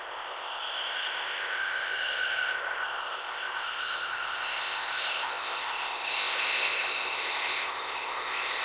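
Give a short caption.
Lockheed Martin F-22 Raptor's twin Pratt & Whitney F119 turbofans whining at taxi power as the jet rolls past.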